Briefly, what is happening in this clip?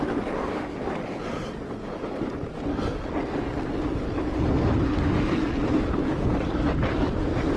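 A Rocky Mountain Blizzard 20 fat bike rolling on studded Vee fat tires over packed snow, with wind buffeting the microphone. Under a steady low hum there are scattered small knocks and rattles as the bike goes over bumps.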